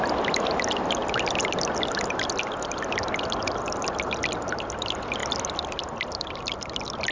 Ault, France - Stream on low tide
During the low tide, theres a lot of small streams, going to the sea. Very quiet ambiance on the Bois de Cise beach.